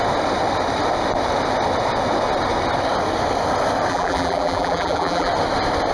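Steady rushing of running water, like a waterpark's slides and pools, with a single sharp click about a second in.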